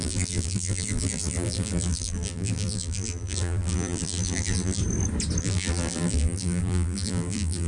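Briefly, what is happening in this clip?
Hummingbirds chipping and chattering as they hover and chase each other around feeders, with short high notes and three loud, falling squeals, over a low steady rumble.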